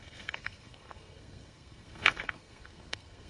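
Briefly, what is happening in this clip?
Sticks clicking and knocking together as they are stacked by hand onto a small, smoking campfire.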